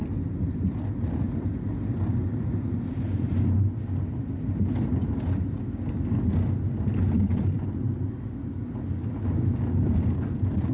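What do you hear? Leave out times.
Ford Transit minibus on the move, heard from inside the passenger cabin.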